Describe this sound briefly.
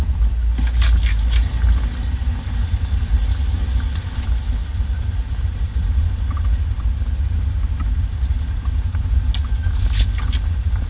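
1991 Isuzu Trooper driving along a rough dirt two-track, heard from inside the cab: a steady low engine and road rumble, with a few brief sharper noises from the body and trail scattered through it.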